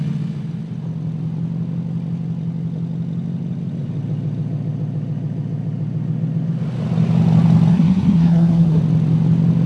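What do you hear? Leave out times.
Porsche Cayenne S's 3.6-litre twin-turbo V6 running steadily at low revs as the SUV crawls off-road.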